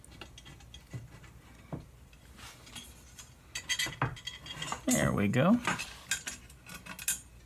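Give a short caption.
Scattered small metal clicks, taps and scrapes of aluminium extrusion rails, screws and nuts being handled and slid into position.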